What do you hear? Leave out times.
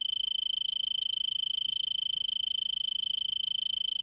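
Arizona tree cricket stridulating.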